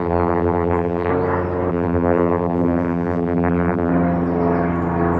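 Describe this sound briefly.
Steady drone of an engine, its pitch sinking slowly.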